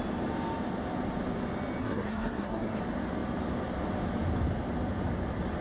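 Moscow metro train pulling in alongside the platform and coming to a stop, a steady rumble of its wheels and motors.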